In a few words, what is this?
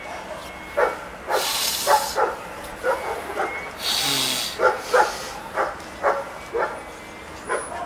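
dog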